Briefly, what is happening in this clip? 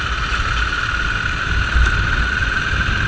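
Motorcycle riding sound heard from the bike itself.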